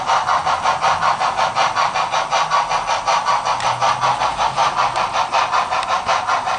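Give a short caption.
Steam exhaust chuffing from the sound system of a Bachmann 2-8-0 model steam locomotive, a steady rhythm of hissing puffs that quickens as the engine picks up speed.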